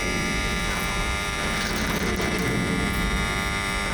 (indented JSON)
{
  "title": "city park, Maribor - transformator, night crickets, fingernails",
  "date": "2015-08-01 22:18:00",
  "latitude": "46.57",
  "longitude": "15.65",
  "altitude": "317",
  "timezone": "Europe/Ljubljana"
}